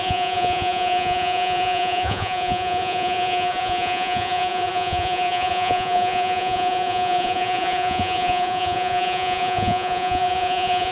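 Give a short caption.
Vacuum cleaner running steadily with a constant whine, its hose held up to the ceiling to pull away drywall dust. Under it, a hand sanding block scrapes over the dried joint-compound patch.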